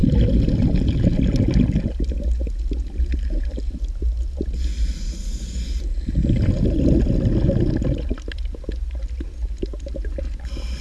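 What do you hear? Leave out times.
A snorkeler breathing through a snorkel, heard through an underwater camera.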